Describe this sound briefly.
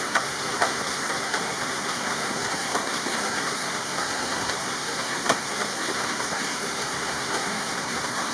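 Steady rain: an even hiss with a few louder drop taps now and then.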